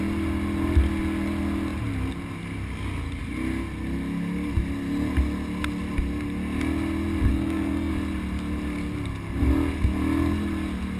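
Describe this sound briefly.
Can-Am Outlander ATV engine with an aftermarket exhaust, revving up and falling back again and again under the throttle, with frequent sharp knocks mixed in.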